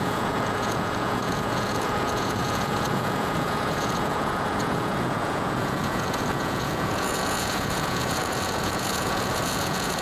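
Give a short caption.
Small electric RC plane's motor and propeller buzzing steadily, heard through the onboard camera's microphone with wind rushing past.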